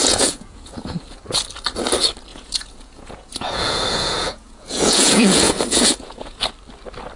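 A person slurping wide noodles out of spicy broth: several long, wet sucking slurps, the loudest about five seconds in, with chewing and small mouth clicks between them.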